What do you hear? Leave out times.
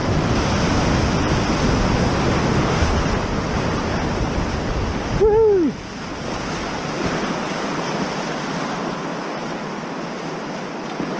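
Whitewater rapids rushing and splashing around a kayak, loud and steady, with wind on the microphone.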